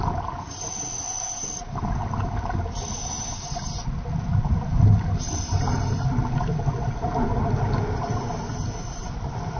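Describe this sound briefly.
A diver breathing underwater through a Triton Pro hookah system's demand regulator.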